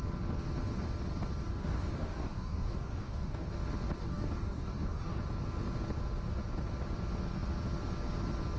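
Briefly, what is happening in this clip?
Bass boat underway at speed: a steady engine drone mixed with wind rushing over the microphone and water noise from the hull.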